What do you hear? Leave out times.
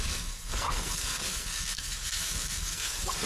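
Dry grass and reed stalks rustling and crackling in irregular bursts as handfuls are pushed and worked into the grass covering of a duck blind.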